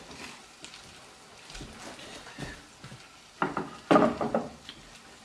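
Hot oil sizzling faintly in a frying pan just taken off the gas, then, about three and a half seconds in, two short clattering knocks as a plate is set down on the cooker's grates beside the pan and the pan is handled.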